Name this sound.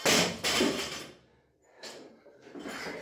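barbell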